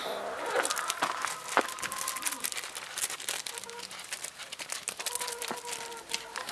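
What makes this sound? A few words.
cat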